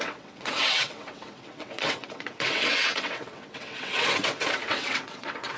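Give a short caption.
A kitchen knife edge being sharpened on a 3000-grit diamond sharpening stone.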